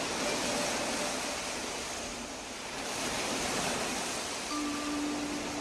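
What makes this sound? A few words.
ocean waves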